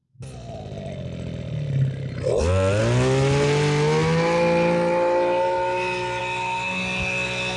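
Makita MEM232 23cc brush cutter engine idling, then throttled up about two and a half seconds in, its pitch rising to high revs and holding steady. Near the end the throttle is released and the pitch falls back.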